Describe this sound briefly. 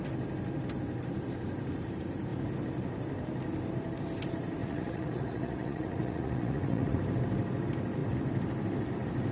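Car cabin noise while driving slowly at about 35–40 km/h: a steady low rumble of engine and tyres on the road.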